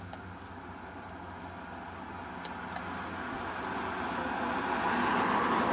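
A car passing on the road: tyre and engine noise builds steadily to its loudest about five and a half seconds in, then begins to fade.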